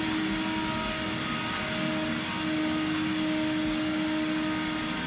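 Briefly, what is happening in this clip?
Car-wash machinery running steadily: a constant motor whine over a rushing hiss.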